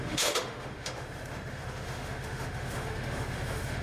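A ute's engine idling steadily, with a brief clatter about half a second in.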